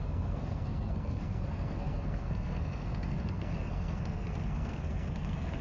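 Balkar combine harvester's engine and machinery running steadily under load while harvesting ripe paddy, a continuous deep drone.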